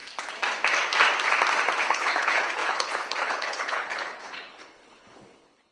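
Audience applauding: the clapping builds up within about a second, holds steady, then dies away near the end.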